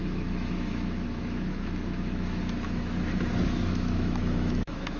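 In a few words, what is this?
car engine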